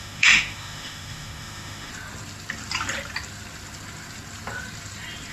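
A sharp click about half a second in, then milk poured faintly from a plastic jug into a measuring cup.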